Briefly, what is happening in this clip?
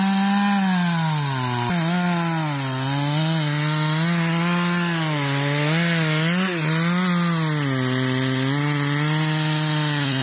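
Two-stroke chainsaw with a long bar, about 70 cm, cutting into the base of a large tree trunk at full throttle. Its engine pitch wavers up and down continuously as it works through the cut.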